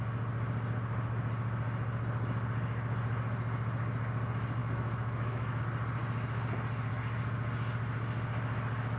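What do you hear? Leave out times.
Steady low drone of a van driving at an even speed, engine and road noise heard from inside the cabin.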